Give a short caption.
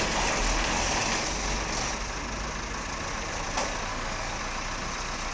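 Engine and cabin noise of a bus driving slowly along a city street, heard from inside the cab, with a deep steady engine hum.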